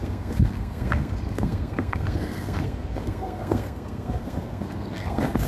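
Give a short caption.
Footsteps on a tarmac path, with scattered clicks, rustles and a low rumble of handling noise.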